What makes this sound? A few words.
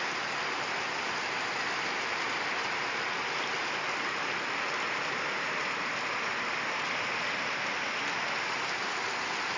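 rain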